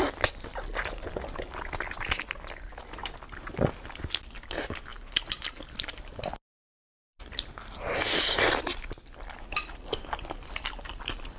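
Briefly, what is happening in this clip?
Close-miked mouth sounds of someone biting, chewing and smacking on soft braised pork skin: a run of wet clicks.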